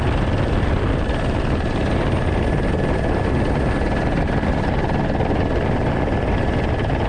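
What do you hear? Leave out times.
Helicopter in flight, heard from inside its cabin with the door open: steady rotor and engine noise mixed with rushing air, and a steady high whine over it.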